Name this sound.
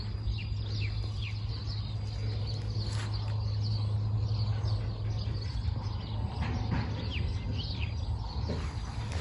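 birds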